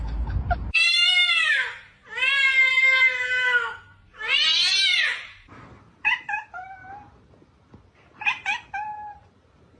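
Domestic tabby cat yowling: three long, drawn-out meows that rise and fall in pitch, followed by a few shorter meows.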